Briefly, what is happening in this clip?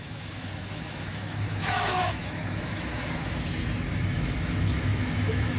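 Steady hum of the electric motor driving a belt-driven wood lathe.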